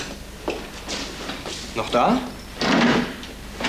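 Small clicks and knocks of things being handled at an office desk. A short vocal sound comes just after two seconds in, and a louder sliding thump about three seconds in, a desk drawer being shut.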